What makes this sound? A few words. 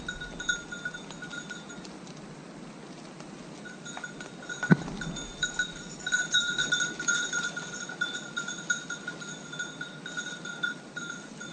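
dog bell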